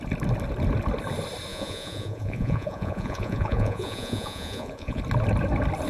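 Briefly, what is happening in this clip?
Water splashing and rushing past the hulls of a sailing catamaran under way, swelling and easing in irregular surges.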